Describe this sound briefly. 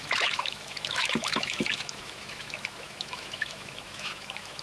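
Water splashing and sloshing in a shallow plastic measuring bowl as a koi held down by hand thrashes.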